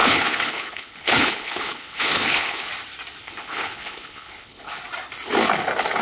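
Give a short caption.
Insects chirping in a steady pulsing rhythm with scattered light rustles.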